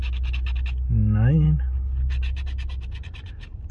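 A coin scratching the coating off a scratch-off lottery ticket in rapid strokes, in two spells: it pauses about a second in and stops about three seconds in.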